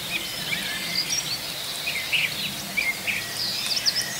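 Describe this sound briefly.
Many songbirds calling and singing at once: short overlapping chirps and whistles.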